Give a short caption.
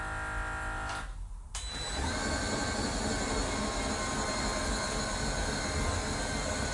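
AirCraft PowerGlide cordless hard floor cleaner running, its twin microfibre pads spinning on ceramic tiles.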